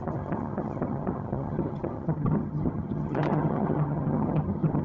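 Fireworks display: aerial shells bursting in quick succession, sharp bangs about three or four a second, with a denser crackling burst a little past the middle.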